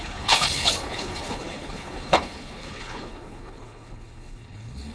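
Steady low rumble of a vehicle driving on the road, heard through a dashcam, with a short hiss about half a second in and a single sharp knock a little over two seconds in.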